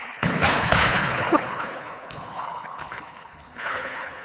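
A hard thump about half a second in over a rushing noise that slowly fades, with a short falling squeal about one and a half seconds in: a person tumbling onto a wooden gym floor.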